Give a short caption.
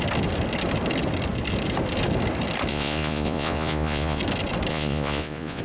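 Wind buffeting the microphone: a steady rumbling rush, with scattered light clicks and taps throughout.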